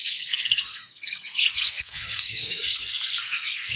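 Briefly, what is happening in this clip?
Many budgerigars chirping and singing at once in a dense, unbroken chorus.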